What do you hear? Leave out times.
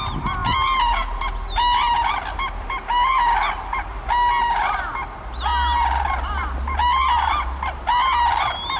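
Red-crowned cranes calling.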